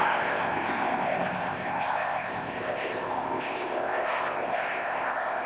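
Jet noise from the Sukhoi Su-47 Berkut's twin D-30F6 turbofans as the jet takes off and climbs steeply: a steady, even rushing sound with no break or change in pitch.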